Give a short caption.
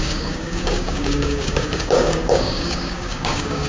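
Shaving brush swirled and scrubbed over a lathered beard: bristles rubbing wet lather against stubble in a steady scratchy texture, with a few sharper ticks.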